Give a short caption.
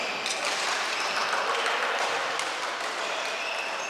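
Badminton rackets striking a shuttlecock in a rally: sharp cracks.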